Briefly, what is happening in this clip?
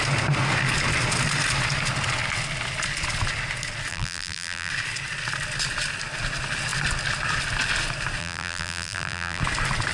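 Mountain bike riding fast down dirt singletrack: tyres on dirt, wind rushing over the microphone, and the bike rattling over bumps.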